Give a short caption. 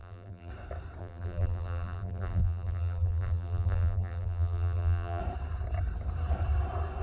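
Heavy wind buffeting on the microphone, with a faint, steady engine tone underneath.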